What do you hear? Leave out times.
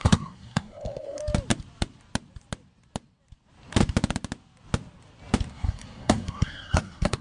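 Aerial fireworks shells bursting in quick succession: sharp bangs throughout.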